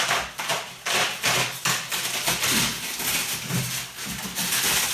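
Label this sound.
packing foam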